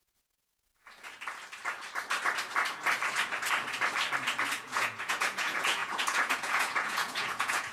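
Audience applauding, starting suddenly about half a second in after silence and going on steadily.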